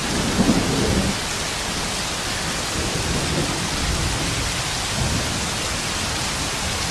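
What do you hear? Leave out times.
Heavy rain pouring steadily in a dense, even hiss.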